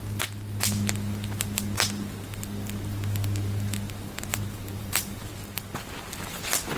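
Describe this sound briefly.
Small wood campfire crackling.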